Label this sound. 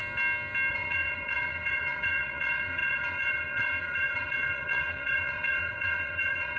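crossing bell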